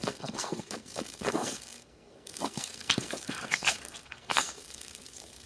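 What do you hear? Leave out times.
Miniature pinscher's paws scuffing and tapping on carpet as it pounces around a cicada: an irregular run of rustles and sharp taps with short pauses between.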